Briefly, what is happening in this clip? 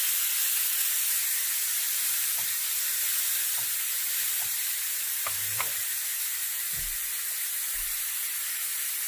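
Seasoned monkfish pieces sizzling steadily as they sear in hot oil in a nonstick frying pan, a constant frying hiss.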